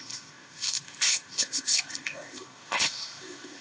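Light, irregular clicks and taps, with two sharper clicks about a second in and about three seconds in.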